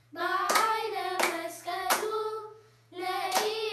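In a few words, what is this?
children singing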